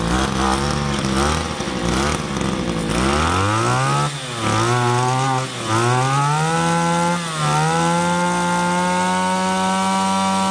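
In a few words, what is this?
brush cutter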